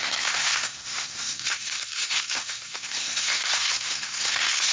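Plastic packaging, a zip-lock bag and bubble wrap, crinkling and crackling as it is handled by hand, with many short sharp crackles. It is loudest near the end.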